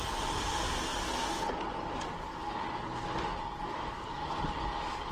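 Wind rushing over the camera microphone and road-bike tyres rolling on asphalt during a fast descent: a steady rumbling noise with a faint steady whine, easing slightly after about two seconds.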